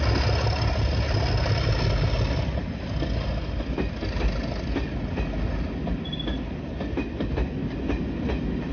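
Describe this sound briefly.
Class 37 diesel-electric locomotive with its English Electric V12 engine working hard as it pulls away and passes.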